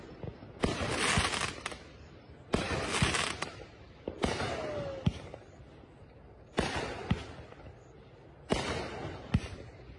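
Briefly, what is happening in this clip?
Keystone Top 20 500-gram aerial repeater cake firing.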